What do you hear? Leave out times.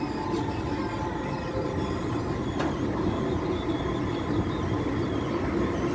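Forchbahn two-car tram train running slowly along curved street track, its wheels rumbling steadily on the rails and growing louder as it passes close by. A couple of sharp clicks come from the wheels crossing the track junction.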